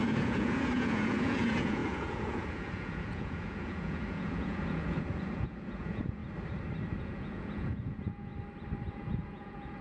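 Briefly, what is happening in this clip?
WAP-7 electric locomotive sounding its horn as it passes at about 130 km/h.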